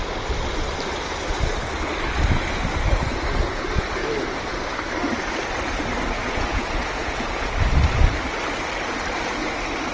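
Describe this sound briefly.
Floodwater rushing across a street in a steady, even roar of flowing water.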